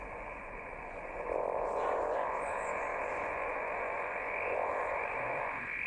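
Yaesu transceiver's speaker giving out 6-metre USB receive audio while the dial is tuned: a steady buzzing noise of man-made interference (QRM), cut off above the voice band by the SSB filter. It swells louder about a second in and drops back shortly before the end.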